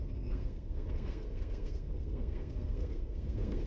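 Steady low rumble inside the cab of an EP20 electric locomotive running along the track: wheels on rail and running gear, with a few faint clicks.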